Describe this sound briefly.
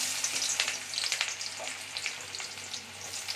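Chopped onions dropped into hot oil in a metal kadai.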